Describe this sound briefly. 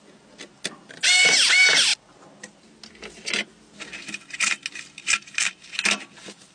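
An Apple keyboard's plastic case being taken apart by hand: a screwdriver turning screws, plastic parts clicking, knocking and scraping. Several short, loud, high squeaks stand out.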